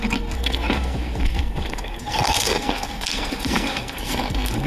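Pringles potato crisps crunching as they are bitten and chewed, in irregular crisp cracks with a sharper crunch about halfway through.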